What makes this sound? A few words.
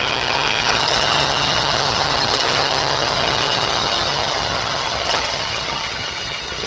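motorcycle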